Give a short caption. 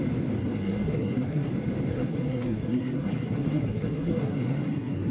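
Steady cabin noise inside a Boeing 737-800 airliner: a constant drone of the engines and rushing air, with a faint steady high tone above it.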